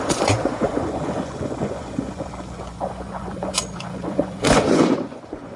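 A single 12-gauge shotgun shot about four and a half seconds in, fired into the water next to a floating training bumper, with a short echo after the blast. A faint click comes about a second before the shot.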